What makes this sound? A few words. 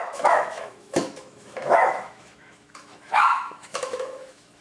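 dog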